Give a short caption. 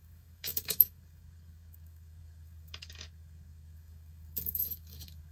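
Small metal jewelry pieces clinking together as they are picked up and handled.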